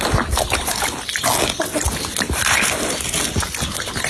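Young pig eating watermelon: irregular wet chewing and crunching of the fruit and rind, with a louder stretch a little before three seconds in.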